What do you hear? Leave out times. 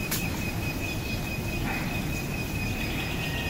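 Outdoor background noise: a steady thin high-pitched tone throughout, with repeated runs of quick, short, high chirps from small birds over a low even rumble.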